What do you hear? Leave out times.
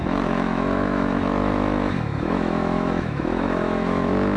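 Motocross dirt bike engine under way, revving up and falling back again and again as the throttle is worked through gear changes, with some clatter from the bike over the ground.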